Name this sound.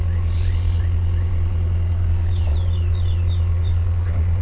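excavator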